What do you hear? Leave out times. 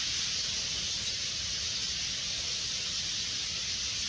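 A vast flock of bramblings calling all at once, thousands of calls merging into a steady hiss.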